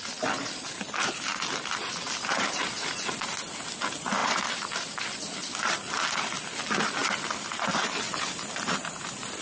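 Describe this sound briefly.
Hands squeezing and crumbling soft gym chalk powder: an irregular run of crisp crunches and crackles, some much louder than others, over a steady high hiss.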